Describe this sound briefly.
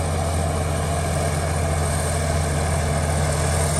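Heavy diesel earthmoving machinery running steadily with a low engine drone.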